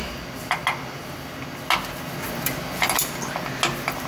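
A few sharp, irregular metallic clicks and clinks of a ratchet and socket working on the rear differential's filler plug as it is tightened back in.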